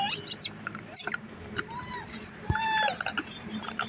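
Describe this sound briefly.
Monkeys squeaking.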